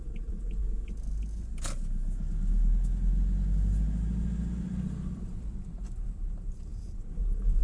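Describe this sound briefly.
Vehicle driving on a concrete road: steady low rumble of engine and tyres, with a few knocks over the slab joints.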